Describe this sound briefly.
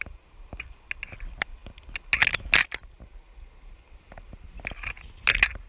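Irregular light clicking of metal fishing pincers bouncing against the GoPro's plastic case.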